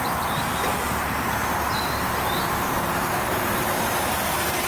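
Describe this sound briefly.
Small brushless quadcopter (MJX Bugs B7) flying low: a steady motor and propeller whine with a few faint wavering tones, over a constant hiss.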